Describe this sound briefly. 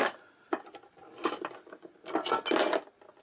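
Sharp metallic clicks and knocks as the aluminium crankcase halves of a Minarelli AM6 two-stroke engine are worked apart by hand.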